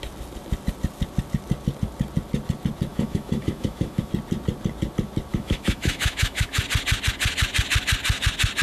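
Fine-mesh sieve being tapped and shaken quickly, about five or six light knocks a second, as cake flour sifts through into a glass jug. From about two-thirds through, the knocks turn brighter, with a rustle of flour through the mesh, and they stop just before the end.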